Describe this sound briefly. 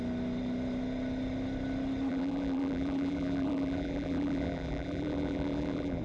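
Stock car's V8 engine heard from inside the cockpit on track.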